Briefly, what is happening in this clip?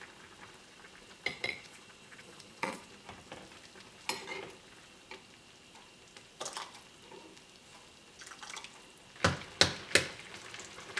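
Soft tofu stew simmering in a pot over a gas flame.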